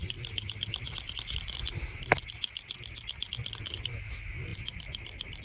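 Manual hand-squeezed hair clippers working fast through short hair, the blades clicking at several snips a second. Near the middle the clicking breaks off briefly, with one sharper click, before starting again.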